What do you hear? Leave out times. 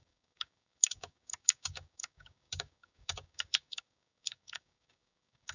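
Redragon mechanical gaming keyboard being typed on.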